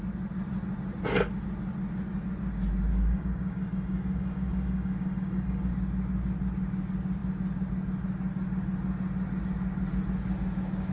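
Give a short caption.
A steady low hum of room or equipment noise.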